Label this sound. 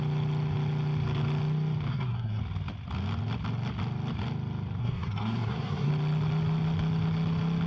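truck engine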